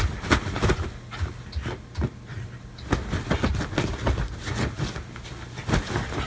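A mixed-breed dog digging at a futon quilt with its front paws: quick, irregular scratching and rustling of the fabric.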